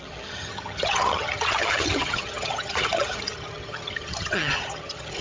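Lake water sloshing, splashing and dripping as a man wades out through the shallows and climbs onto the rocks of the bank, with a sudden louder splash about four and a half seconds in. A faint steady hum runs underneath.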